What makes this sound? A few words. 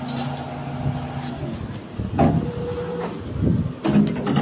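crane hydraulics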